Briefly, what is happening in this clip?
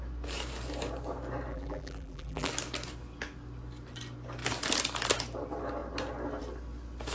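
Crisp chips set down one by one on a ceramic plate, making light clicks and clatters, with a chip bag crinkling now and then.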